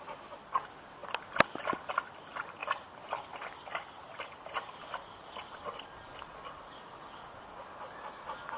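A dog, tired after a run, lapping water from a stainless steel bowl in quick, irregular wet clicks. The lapping thins out in the last few seconds as it stands panting with its tongue out.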